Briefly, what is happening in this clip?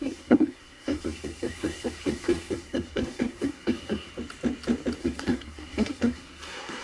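Chef's knife chopping fresh herbs on a cutting board: a couple of single knocks.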